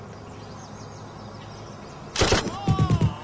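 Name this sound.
rifle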